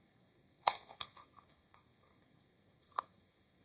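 Small handling noises from a plastic drive enclosure and its rubber strap being flexed by hand: a sharp click about a second in, a few faint ticks just after it, and another small click near the end.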